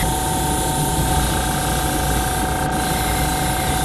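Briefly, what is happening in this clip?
An airbrush spraying paint with a continuous hiss of air, which cuts out for a moment several times. A steady hum runs underneath.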